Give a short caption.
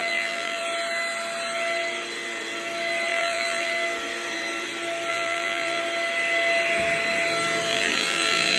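Cordless stick vacuum cleaner running as its powered floor head is pushed over carpet: a steady high motor whine over rushing air, swelling and easing in loudness with the strokes.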